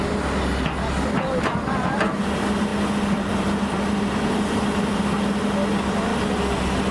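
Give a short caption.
Hyundai 210 crawler excavator's diesel engine running steadily under load while the bucket digs soil.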